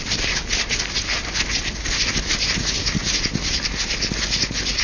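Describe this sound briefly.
White rubber gloves rubbed together and moved close to the microphone.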